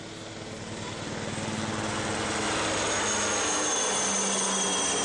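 Helicopter flying low overhead, its rotor chop and a high turbine whine growing louder over the first few seconds as it closes in, then holding steady.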